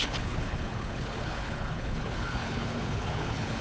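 City street ambience: a steady rumble of road traffic, with a brief hiss right at the start.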